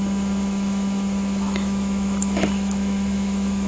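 Steady electrical hum on the recording, held at one low pitch, with a few faint short clicks.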